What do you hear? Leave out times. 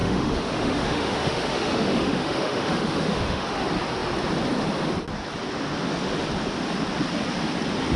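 Whitewater rapids rushing loud and steady around a kayak, heard close up at water level.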